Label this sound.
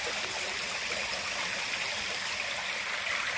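stream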